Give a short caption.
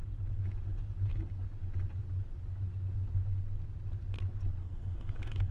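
Steady low rumble of a moving pickup truck heard from its open bed, with a few short knocks scattered through it.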